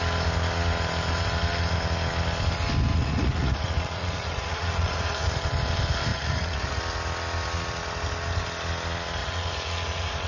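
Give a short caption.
Two-stroke petrol engine of a motorized backpack sprayer running steadily at a constant speed.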